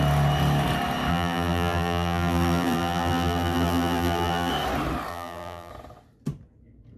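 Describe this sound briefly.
Electric fillet knife running as it saws through a crappie, with a steady motor whine.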